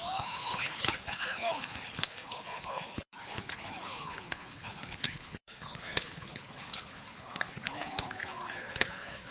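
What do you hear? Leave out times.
Voices of people at a beach volleyball game.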